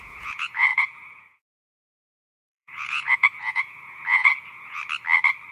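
Frog croaking in rapid pulsed calls: a short run, a pause of about a second and a half, then a longer run of croaks.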